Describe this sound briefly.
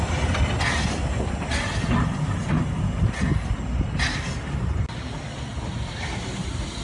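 SBB E 3/3 0-6-0 steam tank locomotive moving slowly, its steam hissing steadily over a low rumble, with scattered sharp clanks and knocks from the running gear and wheels on the rails.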